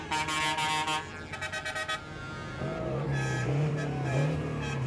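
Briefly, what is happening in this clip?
Truck air horns sounding from passing trucks, several at once, in long held notes and short blasts. Loud throughout.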